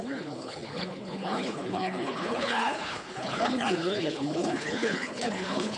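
A kabaddi raider's continuous 'kabaddi, kabaddi' chant, held on one steady pitch, over players and spectators shouting.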